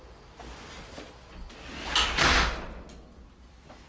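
A single loud thump with a brief rustle, about two and a half seconds in.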